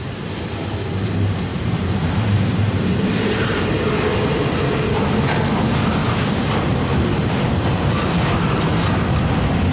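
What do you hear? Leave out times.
Double-stack intermodal well cars rolling steadily past, a continuous rumble and clatter of steel wheels on rail with some wheel squeal.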